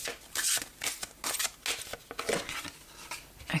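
A deck of oracle cards being hand-shuffled: a run of short, soft card slaps, about two or three a second.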